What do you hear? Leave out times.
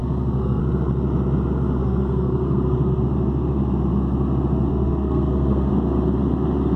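CBT tractor's diesel engine running steadily under heavy load, bellowing deep as it powers a forage harvester chopping corn for silage and blowing it into a trailer.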